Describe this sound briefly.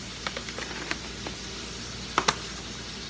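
Light clicks and taps of a plastic spice container being shaken and handled over a stainless steel mixing bowl.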